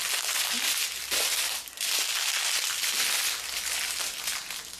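Small plastic sachets of diamond-painting drills crinkling and rustling as a hand scoops them up in handfuls, in two spells with a short break about two seconds in, easing off near the end.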